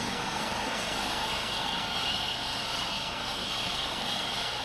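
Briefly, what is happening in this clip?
Airbus EC135 T2+ helicopter running on the ground with its main rotor turning: the steady high whine of its twin Turboméca Arrius 2B2 turboshaft engines over the rotor noise.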